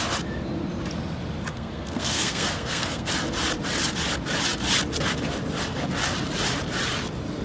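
Stiff-bristle scrub brush scrubbing wet, weathered wooden fence boards in repeated back-and-forth strokes, agitating a cleaning solution into the wood. The strokes pause briefly about half a second in, then carry on.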